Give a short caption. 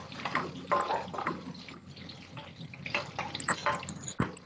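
Kitchen handling sounds: scattered light clinks and knocks of utensils and bowls.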